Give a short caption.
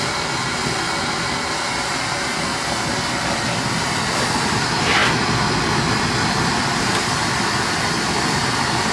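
Lampworking torch flame hissing steadily as glass is heated in it.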